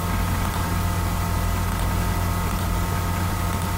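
A few faint computer mouse clicks, spread a second or so apart, over a low steady electrical hum.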